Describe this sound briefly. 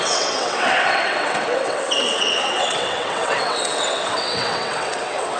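Table tennis balls ticking off bats and tables, many short hits at irregular times from several tables, in a large echoing sports hall over a background of chatter.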